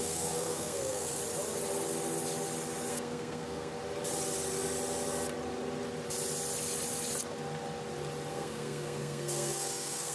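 Gravity-feed airbrush spraying black paint in repeated bursts of hissing air, the trigger pressed and released about five times, each burst one to three seconds long.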